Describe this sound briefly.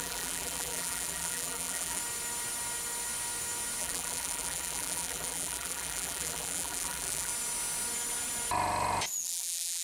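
Hyundai 50-litre oil-free air compressor switched on and running steadily, a loud low-noise machine hum as it fills the tank from empty.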